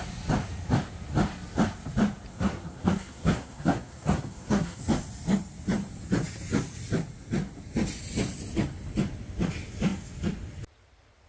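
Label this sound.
steam locomotive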